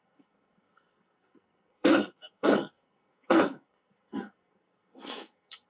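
A man coughing into his hand: three loud coughs about half a second apart starting about two seconds in, then a weaker cough and a short, breathy rasp near the end.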